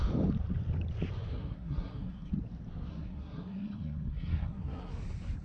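Wind buffeting the microphone, with light splashing and swishing of river water around a person wading in chest waders.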